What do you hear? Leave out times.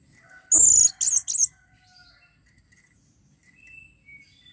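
Blue-crowned hanging parrot (serindit) giving shrill, high-pitched calls.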